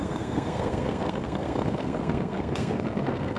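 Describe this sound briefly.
Wind rushing steadily over the microphone of a moving motorbike, mixed with the bike's engine running.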